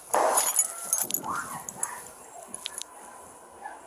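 A dog barking: one loud bark shortly after the start, then a few quieter barks.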